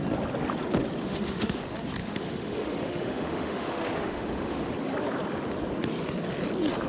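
Shallow, muddy floodwater flowing and splashing steadily around wading legs, with a few short sharper splashes.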